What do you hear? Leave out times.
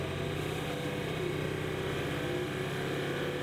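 Inside an Orion VII NG CNG transit bus: a burst of air hiss with a repeated short warning beep.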